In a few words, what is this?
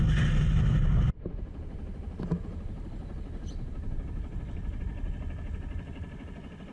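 boat engine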